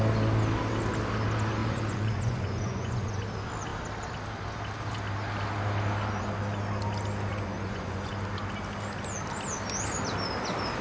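Small birds chirping in short high calls, in two spells, over a steady low motor hum that is loudest at the start.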